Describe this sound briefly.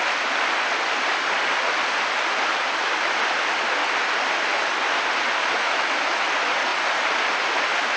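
Shallow stream running over stones, a steady rush of water.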